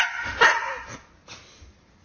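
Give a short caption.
A dog barking.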